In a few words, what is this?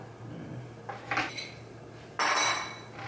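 fork and bowl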